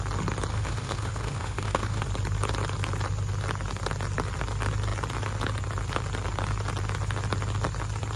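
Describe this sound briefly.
Gentle rain falling steadily on leaves and wet paving, a dense even patter of drops, with a low steady hum underneath.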